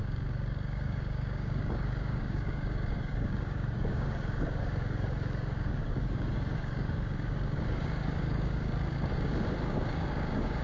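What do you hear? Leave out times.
A vehicle's engine runs steadily while moving along the road, a low hum mixed with road and wind noise.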